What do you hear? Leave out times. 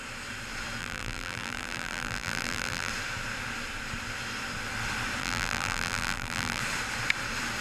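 2008 Kawasaki Ninja 250R's parallel-twin engine running as the bike rides along.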